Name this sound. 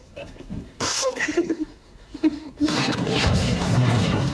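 scuffle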